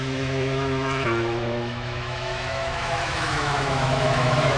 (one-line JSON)
{"title": "Silverstone Circuit, Towcester, UK - british motorcycle grand prix 2022 ... moto grand prix ...", "date": "2022-08-05 14:03:00", "description": "british motorcycle grand prix ... moto grand prix free practice two ... dpa 4060s on t bar on tripod to zoom f6 ...", "latitude": "52.07", "longitude": "-1.01", "altitude": "157", "timezone": "Europe/London"}